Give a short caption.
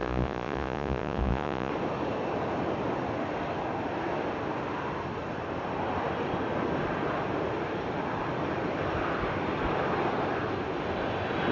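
Continuous jet airliner engine noise, first from a Delta Airbus A321 moving along the airfield.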